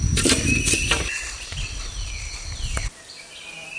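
Wooden boards knocking together as they are carried, a few sharp knocks over rustling, with a bird chirping. About three seconds in the sound drops off sharply to quiet outdoor air with a faint bird call.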